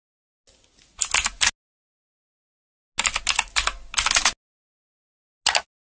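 Keyboard typing: a few quick keystrokes about half a second in, then a fast run of about ten, and one last single key press near the end, as a search is entered.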